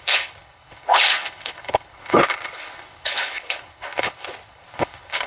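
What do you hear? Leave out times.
Three sharp swishes of a Hanwei Tactical Katana blade whipping through the air and slicing hanging paper.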